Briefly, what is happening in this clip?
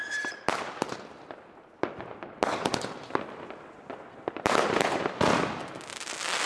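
Category 2 consumer fireworks going off in quick succession.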